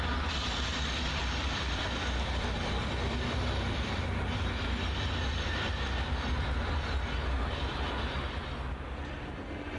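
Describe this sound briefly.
Union Pacific coal train's loaded hopper cars rolling past, a steady rumble of steel wheels on rail.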